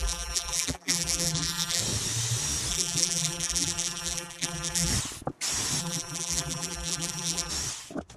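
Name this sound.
power shear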